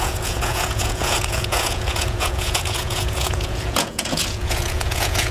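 Scissors cutting through folded layers of parchment paper: a dense, crackly run of snips and paper crunching, with a short break about four seconds in.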